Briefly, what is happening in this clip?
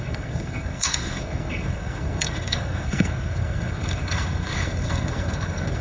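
Scattered light clicks and ticks of plastic cable ties being threaded and pulled tight around a fan guard's metal wires and a bamboo hoop, over a steady low rumble.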